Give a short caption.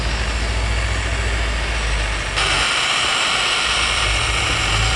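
Small electric motor inside a powered Venetian blind tilt rod whirring steadily as it turns the hook shaft to tilt the slats.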